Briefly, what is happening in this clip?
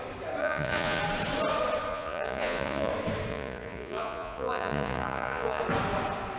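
Basketball being dribbled and bounced on the court during a pickup game, with repeated thuds and the voices of players calling out, echoing in a large indoor gym.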